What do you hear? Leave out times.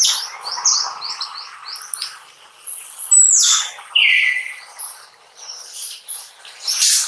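Forest birds chirping and calling: many short, high notes, each sliding downward, coming in overlapping flurries with brief pauses between.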